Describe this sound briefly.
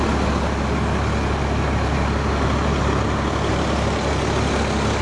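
Diesel engines of fire trucks moving slowly past at close range: a steady, heavy, low engine note.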